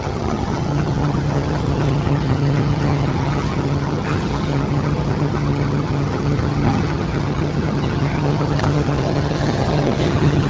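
A steady low rumble of a vehicle running close by, getting louder about half a second in and peaking near the end.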